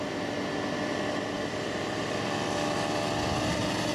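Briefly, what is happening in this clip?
Vintage Eastern Bloc motorcycles and small cars passing one after another on a road, their engine sounds rising and fading as each one goes by.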